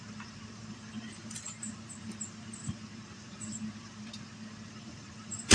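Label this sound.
door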